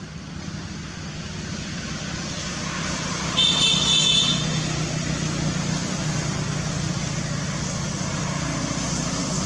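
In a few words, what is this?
vehicle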